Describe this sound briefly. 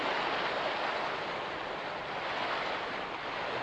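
Wind and small waves on a shallow salt lake.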